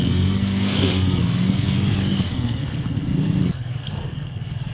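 A vehicle engine running steadily, with an even low hum that quietens abruptly a little past three and a half seconds in. A short breathy hiss sounds about a second in.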